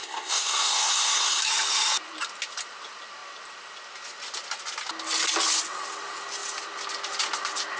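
Hands handling a ceramic serving plate: a rustling rub for a second or so near the start, a few light clicks, then a sharp knock about halfway through, followed by scattered small clicks.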